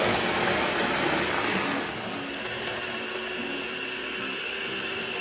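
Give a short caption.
Electric hand mixer running, its beaters whisking eggs and sugar in a plastic bowl to turn the mixture pale.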